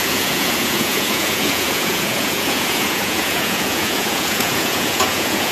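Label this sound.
rushing water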